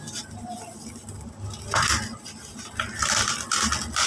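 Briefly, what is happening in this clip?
Dry cement and white concrete lumps being crushed by hand into a plastic bucket: crunchy crumbling, with powdery grit pattering down.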